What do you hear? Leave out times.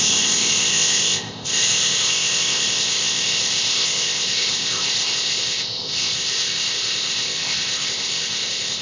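Compressed air hissing from a trigger-type tire inflator with a dial gauge into a golf cart tire's valve stem, inflating it toward 22 psi. A long steady hiss broken by two short pauses.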